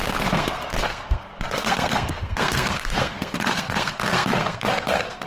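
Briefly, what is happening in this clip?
Mock battle gunfire with blank rounds.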